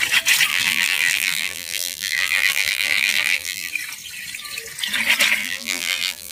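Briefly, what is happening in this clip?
Wet hands rubbing and rinsing bunches of chive roots under a thin stream of running water, with scratchy scrubbing and splashing that comes in irregular bursts.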